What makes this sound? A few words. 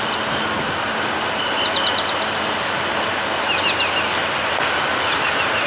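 train horn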